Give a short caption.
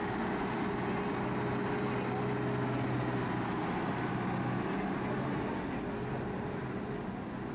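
Massey Ferguson tractor's diesel engine running steadily as the tractor drives, with a steady high whine over the engine note.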